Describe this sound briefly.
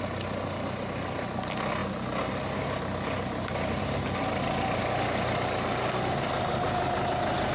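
UAZ Hunter off-road vehicle driving slowly along a dirt track, its engine running steadily and growing a little louder as it comes close, with a couple of faint clicks. It starts after a moment of silence.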